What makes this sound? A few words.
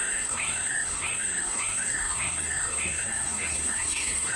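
bird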